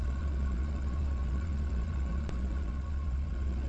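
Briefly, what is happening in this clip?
Steady low engine rumble heard from inside a vehicle cab, even and unbroken, with a faint steady whine above it.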